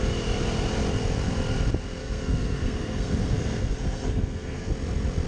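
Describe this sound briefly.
KTM RC 200 sport motorcycle running steadily at road speed, its engine drone heard under heavy wind rush buffeting a bike-mounted camera's microphone.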